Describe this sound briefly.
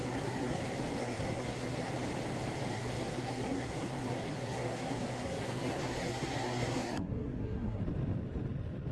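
1977 Gleaner M2 combine running steadily while its corn head takes in rows of standing corn: a loud, dense machine din with a constant hum.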